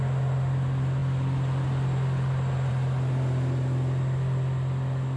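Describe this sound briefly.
250-horsepower outboard motor driving the boat at speed, with water rushing past the hull.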